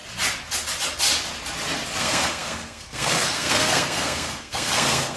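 Thin plastic drop sheet crinkling and rustling in irregular swishes as it is pulled up off the floor and bunched together.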